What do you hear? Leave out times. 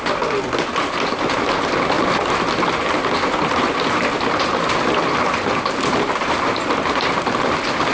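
Steady rain falling outside an open window, a dense hiss of countless fine drops hitting nearby surfaces.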